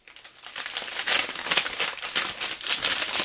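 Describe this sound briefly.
White packing paper crumpling, crinkling and tearing as it is pulled off wrapped toy parts by hand. It comes in spells.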